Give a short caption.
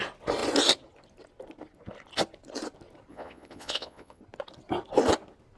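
Close-miked eating sounds: a person slurping and chewing mouthfuls of food in a series of loud bursts.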